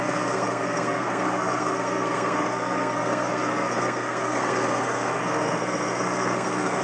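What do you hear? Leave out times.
1985 Belarus 420A tractor's diesel engine running steadily under load, pulling a four-bottom plow through the ground.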